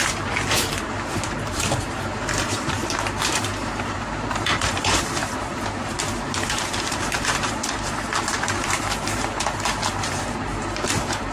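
Thick strawberry milkshake poured from a blender jug into a glass mug, a soft pour under scattered faint clicks and taps, with two louder taps about five seconds in.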